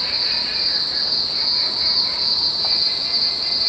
Frogs chirping, Cicada sounds, Birds singing.
Zoom H2n MS+XY